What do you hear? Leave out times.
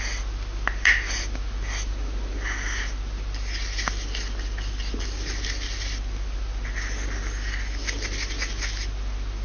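Fine paintbrush scratching and brushing against a small clear plastic piece in short, soft strokes.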